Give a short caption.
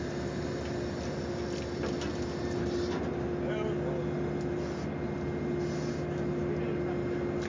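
Steady hum of the ship's deck machinery.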